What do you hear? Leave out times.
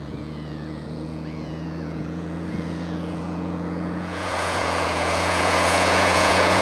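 Fendt 820 Vario tractor's six-cylinder diesel engine working hard under load while pulling a six-furrow plough up a slope.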